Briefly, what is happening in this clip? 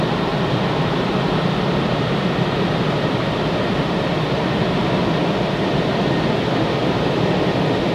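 Automatic car wash running, heard from inside the car cabin: a steady, even rushing rumble that does not let up.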